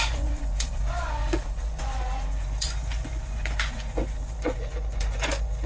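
Motorized display turntable slowly rotating a figure: a faint steady low hum with a few scattered light clicks.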